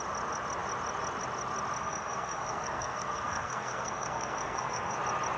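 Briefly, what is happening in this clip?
Crickets chirping in a fast, even, pulsing trill over the distant jet engine noise of a Boeing 747-400 on final approach.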